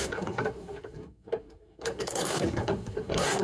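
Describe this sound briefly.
Hand ratchet clicking in quick runs with short pauses as the deck-lid hinge bolts are backed out.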